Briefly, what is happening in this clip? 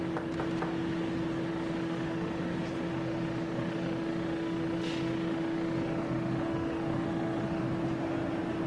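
Steady machinery drone on board a ship, with a constant low hum that holds the same pitch throughout.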